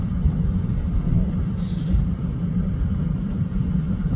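Steady low rumble of a vehicle driving along a road, heard from inside it.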